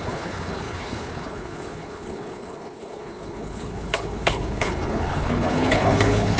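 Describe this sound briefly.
City street traffic.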